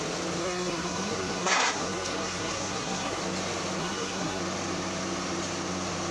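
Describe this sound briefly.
A vehicle's engine running at a steady pitch over road noise, heard from inside the moving vehicle, with the pitch shifting a couple of times.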